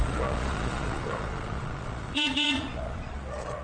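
A car horn giving two short toots in quick succession, about a quarter second apart, over a steady low hum.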